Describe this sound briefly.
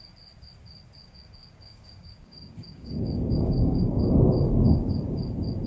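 Thunder rumbling.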